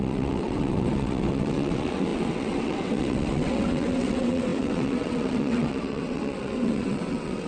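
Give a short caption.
Berlin U-Bahn train pulling into a station.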